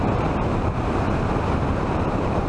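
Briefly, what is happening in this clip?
Loud, steady rush of wind over the microphone of a camera riding a roller coaster, mixed with the rumble of the coaster train running along its track.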